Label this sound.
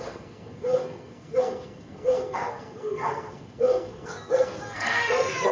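dog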